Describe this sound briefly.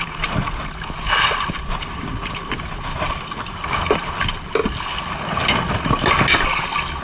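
Knocks and thumps of a landed fish and a landing net against a small boat's hull, over the steady hum and water noise of the boat at sea.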